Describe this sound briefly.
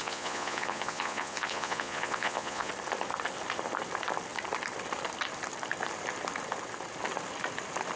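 A pot of liquid at a steady boil, with sliced lotus root simmering in it: continuous bubbling made of many small pops and crackles.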